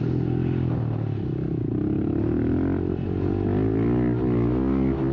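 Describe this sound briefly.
Pit bike engines racing, the revs climbing and dropping again and again as the riders work the throttle and gears.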